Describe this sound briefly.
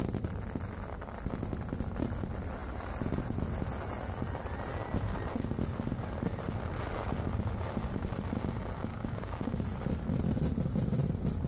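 Kerala vedikkettu fireworks fired from the ground: a rapid, unbroken volley of firecracker bangs.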